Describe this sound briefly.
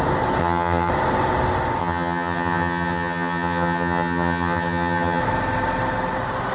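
New Holland T8.390 tractor's six-cylinder diesel engine idling steadily.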